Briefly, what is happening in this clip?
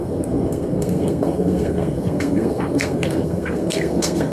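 A person eating fried rice and chicken by hand: chewing with wet mouth clicks and smacks coming irregularly, over a steady faint background hum.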